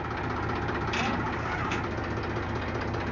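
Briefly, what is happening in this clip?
An engine idling steadily, with a few short, sharp clicks over it.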